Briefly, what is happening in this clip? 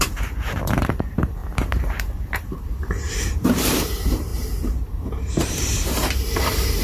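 Handling noises: scattered light knocks, clicks and rustling as objects are moved about, over a low steady hum.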